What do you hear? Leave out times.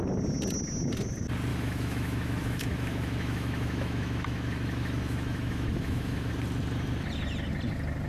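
A motor running steadily with a low, even hum.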